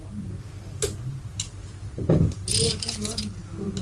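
A few faint clicks and taps of steel tweezers and a small metal shield bracket as an iPhone 6's battery connector is uncovered and unplugged to cut the power, with a brief scraping rustle of gloved hands about two and a half seconds in.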